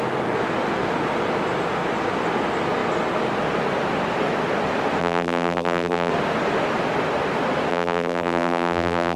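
Fast mountain stream rushing over rocky rapids: a steady, unbroken rush of water.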